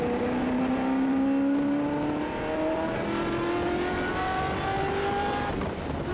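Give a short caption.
Shelby Mustang GT350R's 289 V8 at full racing load, heard from inside the cabin.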